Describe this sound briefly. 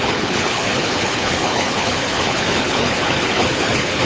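Automatic four-line plastic T-shirt bag cutting and handle-punching machine running at high speed: a steady, dense mechanical whirring noise with the hiss of plastic film running through its rollers.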